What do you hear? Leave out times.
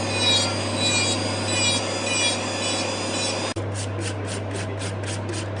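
Electric nail drill running with a steady hum, its bit grinding old gel polish off fingernails.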